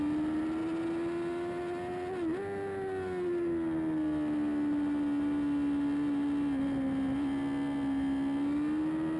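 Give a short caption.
2008 Yamaha YZF-R6's inline-four engine at racing speed, heard onboard: a high, loud engine note that slowly rises and falls with the throttle.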